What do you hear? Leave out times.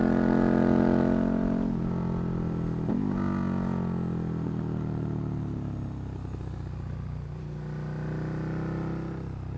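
KTM 1290 Super Duke R's V-twin engine pulling under acceleration on the move, its note climbing and dropping several times. Short sharp cracks mark some of the breaks in pitch.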